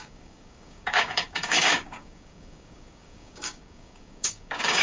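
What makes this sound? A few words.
metal clinks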